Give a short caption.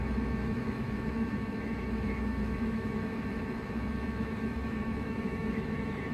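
A steady mechanical hum of several constant tones, over an uneven low rumble.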